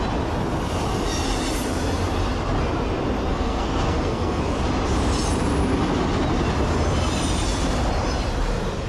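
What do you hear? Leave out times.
Empty autorack freight cars passing close at about 49 mph: a steady loud rumble of steel wheels on rail, with intermittent high wheel squeals.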